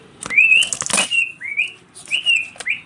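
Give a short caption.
A small bird chirping again and again, about ten short chirps that rise and fall in pitch.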